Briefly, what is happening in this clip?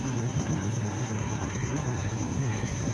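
A cricket chirping in an even, fast pulse at one high pitch over a steady low rumble.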